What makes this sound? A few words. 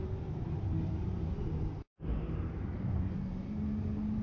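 street traffic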